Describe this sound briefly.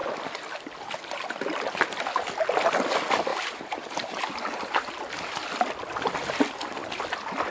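Kayak paddling close along a rock face: water splashing and lapping against the stone and hull, swelling with each paddle stroke.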